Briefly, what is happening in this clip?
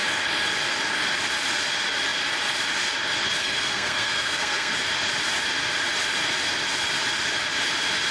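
F-16 Fighting Falcon's turbofan engine running at a steady power setting during a ground engine run, the jet anchored to a trim pad. A steady rushing jet noise with a high whine that holds one pitch.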